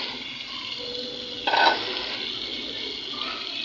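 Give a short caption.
Oily onion-tomato-yogurt masala gravy sizzling steadily as it fries in an aluminium pot.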